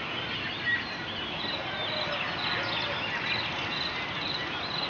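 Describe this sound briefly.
Morning outdoor ambience of many birds chirping.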